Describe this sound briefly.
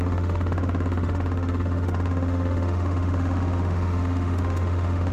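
Helicopter rotor and engine running in a steady drone, heard from inside the cabin with the doors off, during a slow descent on approach to land.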